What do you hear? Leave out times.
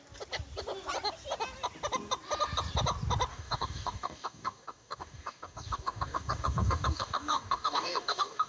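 Chukar partridge calling.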